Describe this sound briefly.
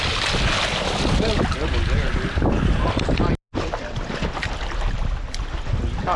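Wind buffeting the microphone on an open boat.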